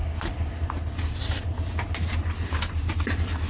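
Paper pages of a thick paperback book being flipped, a run of crisp rustles and snaps, the sharpest near the end. A steady low hum runs underneath.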